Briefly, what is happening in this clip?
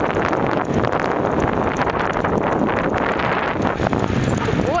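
Steady, loud rush of wind and road noise on the microphone of a moving bicycle, with the dog's trotting steps on the pavement blended in.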